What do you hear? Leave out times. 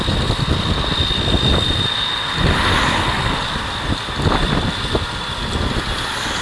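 Wind buffeting the microphone at road speed, in gusty low rumbles over steady engine and road noise, with a faint steady high whine.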